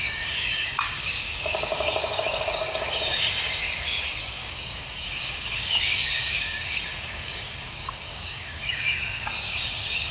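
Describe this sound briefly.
Turkey calling.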